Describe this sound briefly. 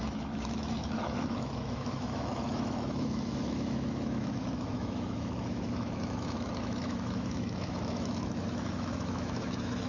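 Jet boat's big-block Ford V8 running steadily under way.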